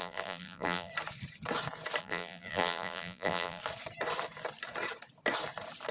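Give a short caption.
A spatula scraping and stirring in a wok, tossing crispy fried chicken skin and dried chillies in a chilli mix with the gas off. An irregular run of scrapes with dry crackly rustling at each stroke.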